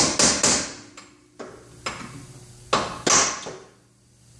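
A ball-peen hammer strikes a bolt used as a drift to drive the rear wheel bearing out of a Porsche 914's trailing arm. The sharp metallic strikes come in two quick groups of three, one at the start and one about three seconds in, with a lighter tap between.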